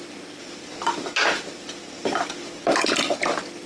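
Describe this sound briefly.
Pieces of purple carrot dropped into a glass jar, clinking against the glass in a series of short knocks with pauses between.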